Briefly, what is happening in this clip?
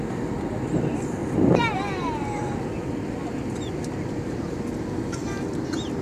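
Steady jet airliner cabin noise, engine and rushing air, inside an IndiGo Airbus A320-family jet on low approach, with faint scattered voices.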